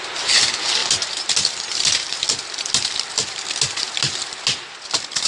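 Machete chopping into a tree trunk, hacking off bark in quick, even strokes, about two sharp strikes a second, starting just under half a second in.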